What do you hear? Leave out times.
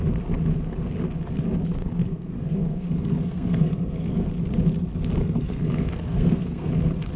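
Mountain bike rolling fast over a gravel track, heard through a bike-mounted action camera: a steady rumble of tyres on loose stones and frame vibration, with wind on the microphone.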